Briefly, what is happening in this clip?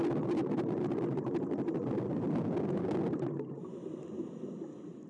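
Scuba breathing heard underwater.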